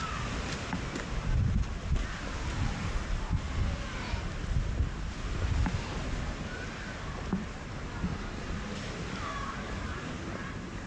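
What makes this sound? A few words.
wind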